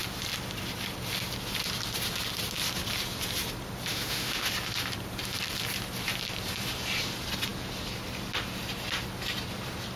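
Cloth rustling and light crackling as a fabric ostomy belt is unfolded and spread over the belly by hand, with two sharp clicks a little over half a second apart about eight seconds in.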